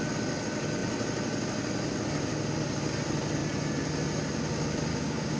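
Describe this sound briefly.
Vehicle engine and road noise heard from inside the cab at steady highway speed, with a high thin whine.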